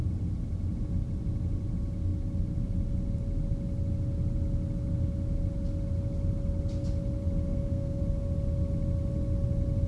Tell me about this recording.
Multilayered drones dominate the soundscape of a forest surrounding an operational sand plant. A deer announces its displeasure of my being present halfway through. There is no sound manipulation in this recording.